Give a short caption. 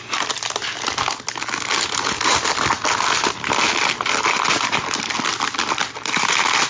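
Foil wrapper of a Bowman Draft trading card pack being torn open and crinkled by hand: a dense run of crackles and crinkles, with a few louder tears.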